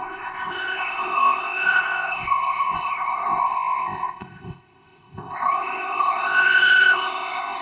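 Silver-grey domestic cat, ears flattened, giving a long, drawn-out warning yowl at another cat: two sustained calls of several seconds each with a short break between, the second swelling louder before it stops.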